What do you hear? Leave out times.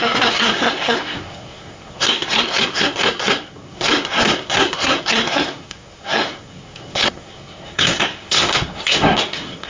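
Airsoft gun firing in several bursts of rapid, sharp clicking shots, with a few single shots between the bursts.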